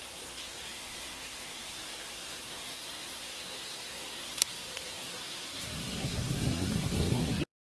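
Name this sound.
rumble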